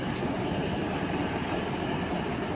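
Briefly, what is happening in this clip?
Steady low rumble of running machinery.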